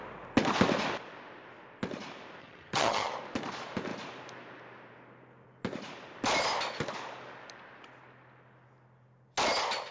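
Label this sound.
pistol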